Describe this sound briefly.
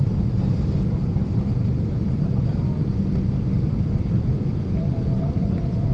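Steady cabin rumble of a Boeing 777-300 airliner on its descent to land: engine and airflow noise heard from inside the cabin.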